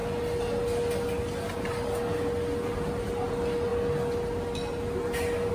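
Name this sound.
background noise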